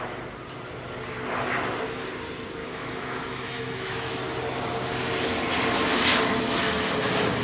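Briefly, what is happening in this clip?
Alenia C-27J Spartan's twin Rolls-Royce AE 2100 turboprops and propellers humming as the aircraft banks overhead.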